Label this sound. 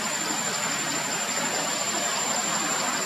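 ambience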